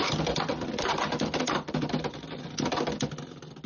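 Two Beyblade X spinning tops, Helm Knight and Dran Sword, colliding and rattling in a plastic Beyblade X stadium. Rapid clacking hits come in bunches, with short quieter lulls between them.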